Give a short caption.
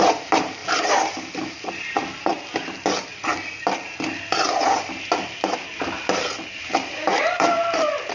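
Metal spatula scraping and knocking against a metal kadai as a ground coconut masala paste is sautéed in hot oil, with a light sizzle under the stirring.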